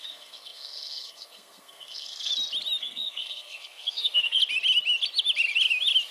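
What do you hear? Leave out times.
Pine grosbeak singing.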